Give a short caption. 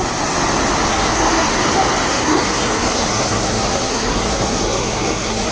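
River water rushing over rocks and shallow rapids, a steady, even noise.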